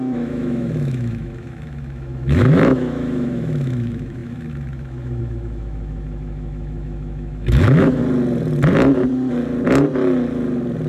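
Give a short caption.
Stock exhaust of a Dodge Challenger R/T's 5.7-litre Hemi V8.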